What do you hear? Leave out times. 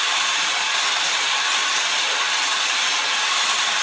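Electric hand mixer running steadily at one speed, its beaters whipping egg whites in a metal bowl toward soft peaks.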